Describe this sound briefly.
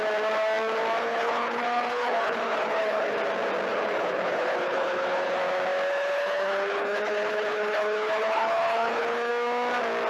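Four-cylinder Mini-Stock race car engine heard from inside the car at race speed.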